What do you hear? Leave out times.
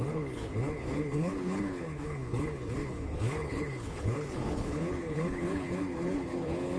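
Two-stroke engine of a Ski-Doo mountain snowmobile under repeated bursts of throttle.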